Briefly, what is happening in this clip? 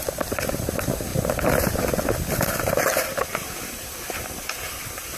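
Skiing heard from a handheld camera: scattered clicks and knocks of handling and ski clatter.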